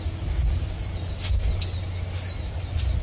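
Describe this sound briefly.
Outdoor ambience: birds chirping on a thin, wavering high note, over a low rumble, with a few brief rustles or clicks from handling.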